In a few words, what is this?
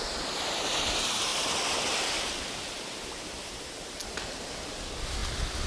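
ocean waves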